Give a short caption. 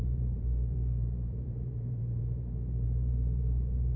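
Low machine drone: a steady rumble with a strong hum.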